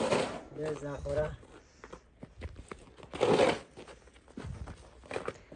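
Snow shovel scraping and pushing snow along a paved path in a few separate strokes, the loudest about three and a half seconds in. A voice speaks briefly about a second in.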